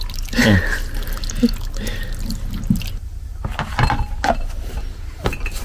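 Water running from a plastic barrel's tap into a bowl of acorns, topping up the water that leaches their tannins. Then a few sharp clicks and knocks as a plastic lid is pressed onto the bowl.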